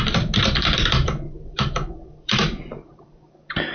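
Computer keyboard typing a command: a quick run of keystrokes for about the first second and a half, then a few separate clicks, the loudest a little past halfway.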